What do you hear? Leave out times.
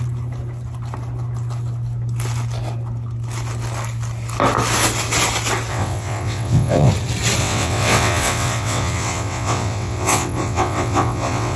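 Thin plastic gloves and a plastic bag crinkling and rustling while a hand mixes in a plastic bowl and handles plastic bottles, with scattered light clicks and knocks over a steady low hum.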